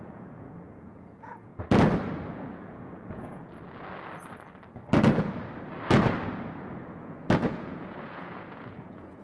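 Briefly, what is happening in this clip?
Aerial firework shells bursting overhead.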